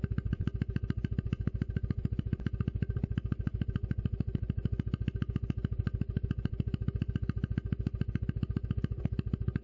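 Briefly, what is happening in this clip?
A few light clicks.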